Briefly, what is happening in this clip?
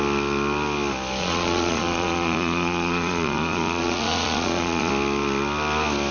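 Backpack two-stroke brush cutter running near full throttle.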